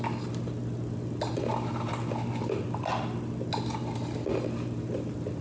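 A can of Blue Diamond almonds being handled: scattered light clicks and taps of the metal can, its lid and the nuts inside, over a faint steady hum.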